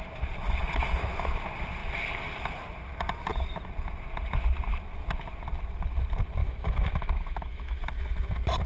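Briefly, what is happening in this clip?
Mountain bike descending a dirt trail at speed: wind rumbling on the microphone over the noise of the tyres on dirt and the bike rattling.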